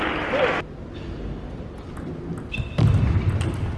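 Table tennis rally in an arena: a few light clicks of the ball on bat and table, then about three seconds in a sudden loud knock followed by a burst of crowd noise as the point ends.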